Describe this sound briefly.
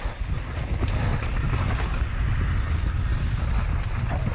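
Wind buffeting the microphone of a bike-mounted action camera on a fast mountain-bike descent, over the rumble of tyres on loose, dusty dirt, with scattered clicks and rattles from the bike.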